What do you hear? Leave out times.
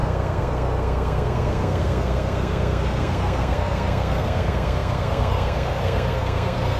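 Sawmill machinery running.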